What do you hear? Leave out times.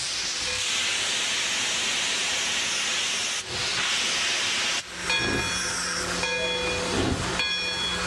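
Pere Marquette 1225, a 2-8-4 Berkshire steam locomotive, with loud steam hissing throughout.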